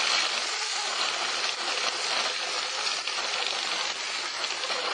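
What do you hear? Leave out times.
Model tram running along its track: a loud, steady rushing noise from its motor and wheels on the rails.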